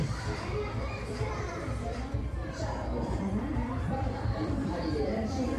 Kermesse, Amay
Parish fair at Amay, near Liège, Belgium. Zoom H2, front channels of a 4-channel recording.
Belgium